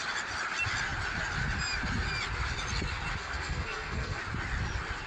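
A large flock of gulls calling over the water, a dense steady chorus of squawks, with a few nearer calls standing out about one and a half seconds in. A low rumble runs underneath.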